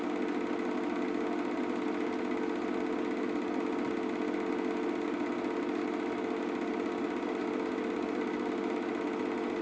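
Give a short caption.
A small machine running steadily, an unchanging mechanical whirr with a constant hum.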